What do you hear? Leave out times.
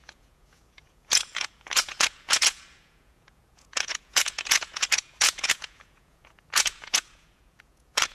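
Rattling call for whitetail deer: clusters of sharp clacks and rattles in bursts with short pauses between, the sound of two bucks sparring, used to draw in a buck during the rut.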